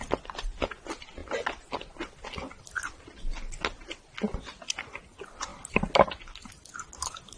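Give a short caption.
Close-miked sticky, wet squishing and many small clicks as a soft mochi filled with strawberry and red bean paste is pulled apart and handled.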